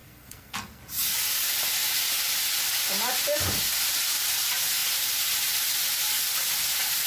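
Cherry tomatoes tipped into a pan of hot olive oil and lightly browned garlic: a couple of knocks, then a loud sizzle breaks out about a second in. The sizzle goes on steadily while a wooden spoon stirs the tomatoes.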